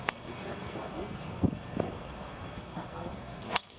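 A golf driver striking a ball off the tee: one sharp, loud crack near the end, over the chatter of onlookers.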